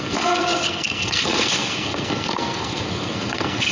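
Tennis rally on a hard court: sharp racket-on-ball strikes about once a second, near and far, with shoes squeaking on the court between shots.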